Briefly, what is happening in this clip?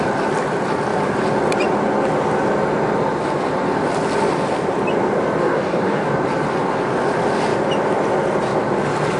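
A fishing boat's engine running steadily under way, with the rush of water along the hull and wind on the microphone.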